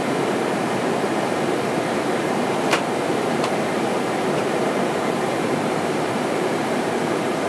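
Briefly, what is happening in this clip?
Steady rushing roar of airflow and engines inside a KC-10 Extender tanker in flight, during hose-and-drogue refuelling of a fighter.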